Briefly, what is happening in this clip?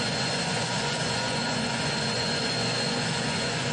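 Carpet extractor's vacuum running through a stainless floor wand as the wand is pulled across a wool rug. It makes a steady, loud rushing noise with a thin high whine, and a few brief hissing surges.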